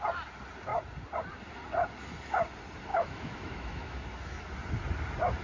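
A dog barking in short single barks, about six in quick succession and one more after a pause, over a low rumbling background that grows near the end.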